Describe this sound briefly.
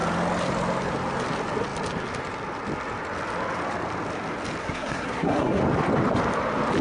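Road and traffic noise heard from a moving bicycle.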